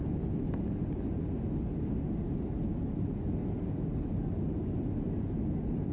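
Steady, deep cabin noise of an airliner climbing after takeoff: its jet engines and the airflow heard from inside the passenger cabin.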